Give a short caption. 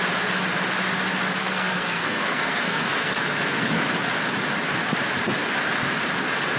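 Rain falling steadily during a thunderstorm, an even hiss.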